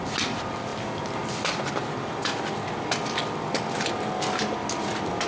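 Footsteps crunching in snow at a walking pace: a sharp crunch roughly every second or less, the loudest about half a second in, over a faint steady hum.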